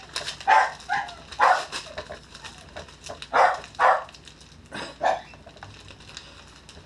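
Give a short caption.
Dogs barking repeatedly: about a dozen short barks coming in irregular bunches.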